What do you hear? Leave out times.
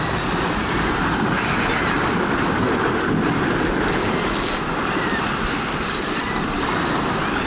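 Sea surf washing and breaking against shoreline rocks, with wind buffeting the microphone.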